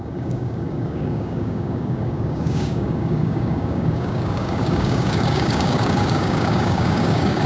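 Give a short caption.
Rotating foam brushes of a Mark VII ChoiceWash XT soft-touch car wash scrubbing over the car's body and windshield, with the wash machinery's rumble, heard from inside the car.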